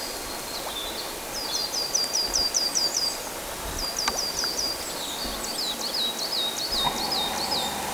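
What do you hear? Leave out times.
Songbirds singing, with many short trilled phrases repeated over and over against quiet outdoor ambience.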